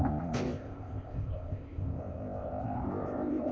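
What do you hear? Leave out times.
A vehicle engine accelerating.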